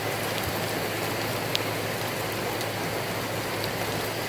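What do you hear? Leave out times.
Steady rain falling during a thunderstorm, over a steady engine-like hum.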